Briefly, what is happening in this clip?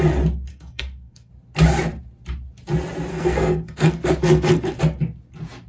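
Cordless drill driving a small screw through a metal D-ring bracket into a wooden board: a few faint clicks.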